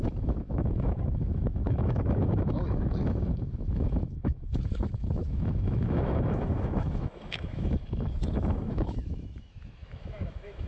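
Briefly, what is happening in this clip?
Strong wind buffeting the microphone.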